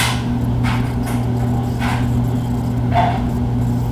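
Steady low electrical hum, with a few faint, short rustles and a small squeak about three seconds in.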